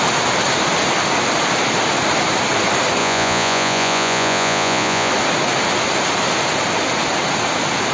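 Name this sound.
rain and stream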